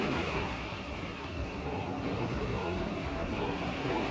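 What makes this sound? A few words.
lake waves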